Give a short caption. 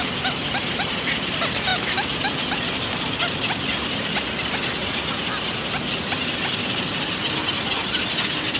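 Many birds calling at once, a dense run of short calls, over a steady background hiss.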